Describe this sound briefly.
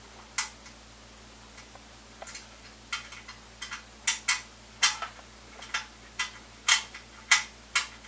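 Irregular light clicks and taps of screws and small parts being handled and fitted by hand to a 3D printer's metal frame.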